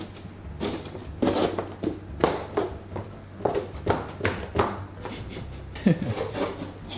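Irregular knocks, taps and thuds of a loose plywood board as a person stands and shifts her weight on it, trying to press it into place where a protruding tile catches it.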